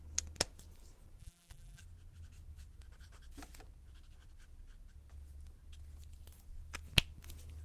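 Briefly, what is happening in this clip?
Alcohol markers being handled and drawn with: a few sharp clicks from caps and marker barrels, and short stretches of scratchy rubbing of a marker on paper, over a low steady hum.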